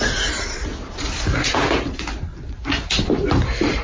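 Plastic cling film stretched across a doorway rustling as a malamute tugs at it with its mouth, with a few sharp clicks among the rustles, the loudest a little under two seconds in.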